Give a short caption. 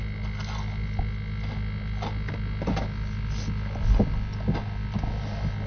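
Steady electric buzz of a crab bubbler, a small aerator pump keeping live crabs alive, with a few soft knocks from handling.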